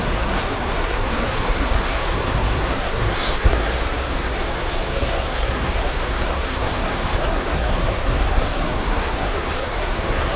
Garden at Sunnymeade, Four Crosses, Powys, Wales - Garden Ambience World Listening Day
Quiet background garden ambience with birdsong, wind in trees, light rain falling, cars on nearby road
18 July, 16:04